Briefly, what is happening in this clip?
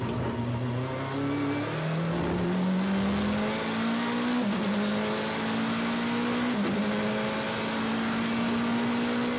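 McLaren 12C GT3's twin-turbocharged 3.8-litre V8 heard from inside the cockpit at racing speed. The revs climb and fall again and again as the car accelerates and brakes, with a few short, sharp cracks.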